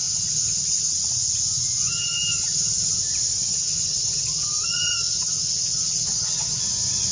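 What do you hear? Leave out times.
Infant long-tailed macaque giving short, arched squeaky calls again and again, calling for its mother to nurse.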